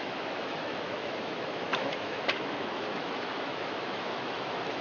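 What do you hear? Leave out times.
Steady rush of a fast-flowing river, with a few faint clicks and knocks scattered through it.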